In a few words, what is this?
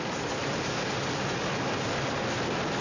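train horn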